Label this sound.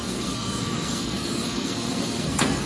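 hydraulic pump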